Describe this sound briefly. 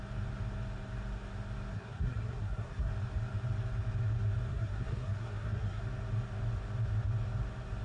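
Motorboat engine running at a steady towing speed, a constant drone that holds its pitch, with wind rumbling on the microphone.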